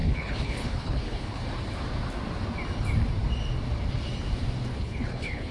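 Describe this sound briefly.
City street ambience: a steady low hum of traffic.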